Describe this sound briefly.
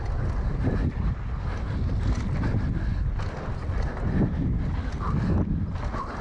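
Wind rushing over an action camera's microphone on a mountain bike riding fast down a dirt trail, with frequent knocks and rattles from the bike over rough ground.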